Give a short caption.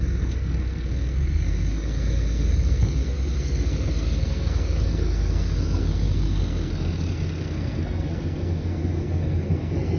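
Heavy diesel earthmoving machinery running, a steady low engine rumble.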